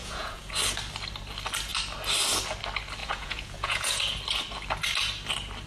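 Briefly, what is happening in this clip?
Close-miked eating of instant noodles: slurping and chewing, with many short wet clicks and smacks from the mouth. A steady low hum runs underneath.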